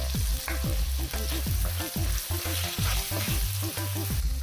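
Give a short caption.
Sliced vegetables frying in hot oil in a nonstick pan, sizzling steadily while a spatula stirs and scrapes them around the pan.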